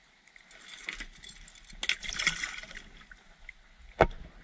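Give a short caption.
Splashing and water noise as a released crappie goes back over the side of a plastic kayak.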